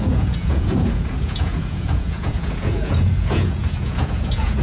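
John Deere front loader's engine running with a steady low rumble as it moves the boat, with scattered knocks and a heavier thud about three seconds in.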